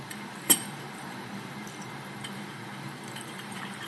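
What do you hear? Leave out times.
Water poured from a stainless steel electric kettle into a ceramic mug over a tea bag, splashing in uneven spurts as the mug fills.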